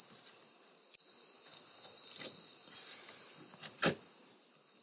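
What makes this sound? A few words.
insect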